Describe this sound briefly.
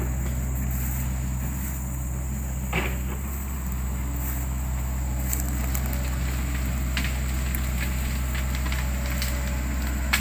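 Footsteps through dry grass and undergrowth over a steady low rumble on a phone microphone.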